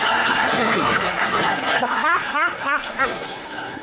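Studio audience laughing, dying away over a few seconds, with a man's own laugh in a few short pitched bursts about halfway through.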